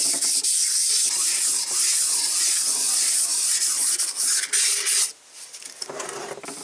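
Fine sandpaper scrubbing the bore of a cast-iron engine cylinder liner: a loud, steady, harsh rasping that stops about five seconds in, followed by lighter, quieter rubbing strokes. It is a finishing pass that smooths the deepest hone scratches while leaving the deglazed cross-hatch.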